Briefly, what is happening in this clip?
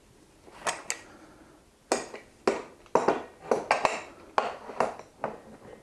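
Wooden handscrew clamps and the hub-motor wheel's metal axle bracket knocking and clattering against a wooden workbench as the wheel is stood upright and clamped down.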